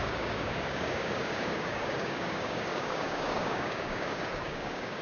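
Sea waves washing on a rocky shore, a steady rushing that slowly fades away near the end.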